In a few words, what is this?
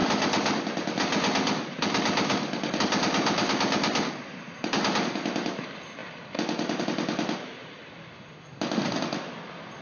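machine gun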